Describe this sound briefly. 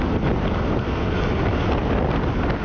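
Snowmobile running steadily at trail speed, with heavy wind rushing over the microphone.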